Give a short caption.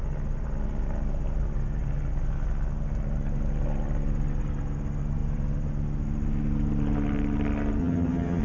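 Crickets and other insects chirping steadily.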